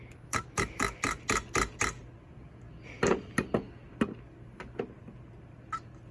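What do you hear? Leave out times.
A spoon knocking against a mixing bowl while stirring a thick cheesecake filling: a quick run of about six sharp clicks.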